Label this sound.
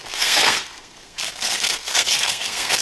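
rustling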